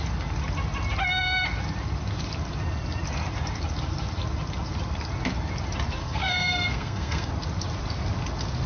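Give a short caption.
A cat meowing.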